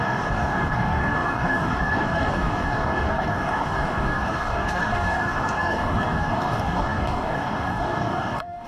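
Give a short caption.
Pedego City Commuter electric bike on the move.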